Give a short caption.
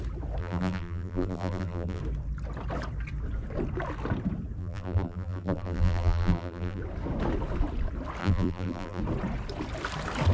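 Wind buffeting the microphone and water lapping against the hull of a small fishing boat at sea.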